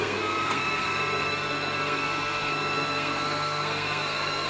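Silvercrest sewing machine's electric motor running at a steady speed, spinning the bobbin winder to wind thread onto the bobbin: a steady whine over a low hum.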